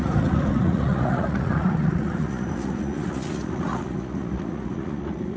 Sound effects > Vehicles
final bus 25
hervanta, finland, bus